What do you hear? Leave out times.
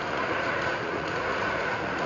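Small metal lathe running under power, its motor and gear drive whirring steadily as the chuck spins.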